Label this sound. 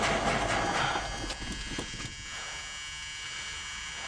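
car starter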